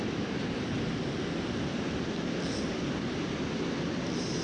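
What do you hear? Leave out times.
Steady rush of river water running over rapids. A few brief faint high hisses come and go.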